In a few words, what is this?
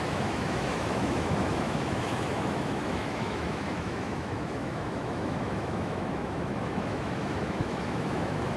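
ocean waves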